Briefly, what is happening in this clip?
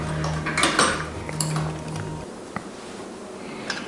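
Small M3 screws clinking and rattling as they are handled and fitted into a part.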